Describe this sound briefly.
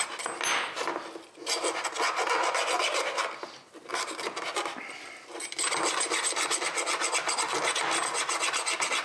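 Hand file rasping over the edge of a metal milling-machine clamp in repeated back-and-forth strokes.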